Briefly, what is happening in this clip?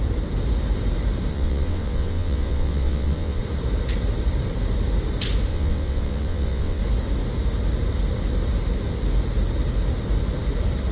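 Jeep Wrangler driving along a dirt trail: a steady low rumble of engine and tyres.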